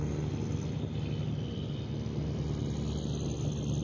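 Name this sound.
truck engine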